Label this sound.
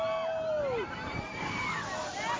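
fairground sound system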